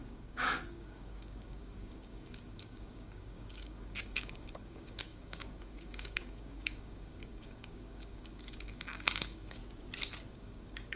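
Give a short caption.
Cardboard and plastic packaging being handled and opened.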